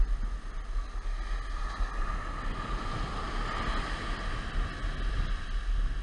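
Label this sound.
surf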